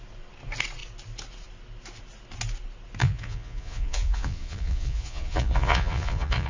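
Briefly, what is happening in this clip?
Hockey trading cards and their plastic pack wrappers being handled: scattered small clicks and rustles as cards are flicked through and laid down.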